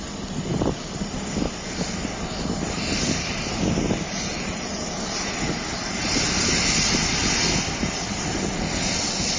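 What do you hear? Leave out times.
Embraer A-29 Super Tucano's single turboprop engine running as the aircraft taxis along the runway.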